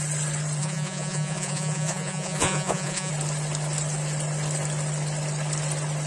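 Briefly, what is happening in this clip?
Pork strips deep-frying in hot oil in a frying pan, a steady sizzle, while a wire spider strainer lifts them out.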